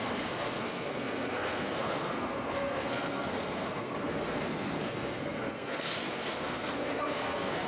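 A train passing close by along a station platform at speed: a continuous rumble of wheels running on the rails, with a clatter of wheels over the track.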